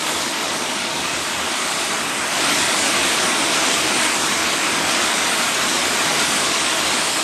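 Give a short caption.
Heavy equipment engine running steadily, heard as a loud, even rushing noise.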